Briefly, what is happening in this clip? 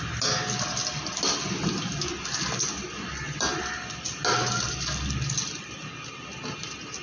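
Goat brains sizzling in hot oil in a stainless-steel kadai, a steady hiss, with a perforated metal skimmer clinking against the pan several times as they are turned.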